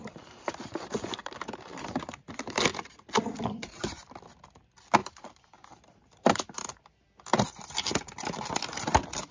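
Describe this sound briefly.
Clear plastic amiibo blister packaging being handled and torn open by hand: irregular crinkling, scraping and tearing with sharp snaps and clicks, coming in bursts with short pauses.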